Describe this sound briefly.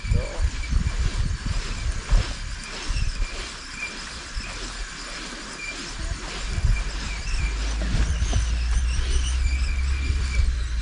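Spinning reel being wound while a hooked fish is played in on a feeder rod.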